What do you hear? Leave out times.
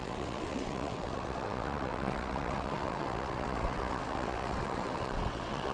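Steady rush of flowing creek water over a riffle.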